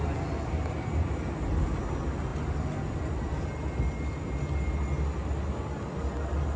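Wind buffeting a phone microphone, a steady low rumble with a lighter rush above it.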